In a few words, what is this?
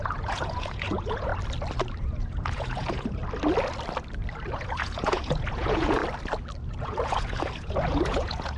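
kayak paddle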